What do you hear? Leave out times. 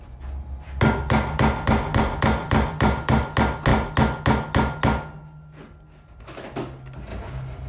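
Hammer tapping a nail held as a punch against a notch of a seized three-speed bicycle freewheel, metal on metal with a light ring, to drive it counterclockwise off the hub.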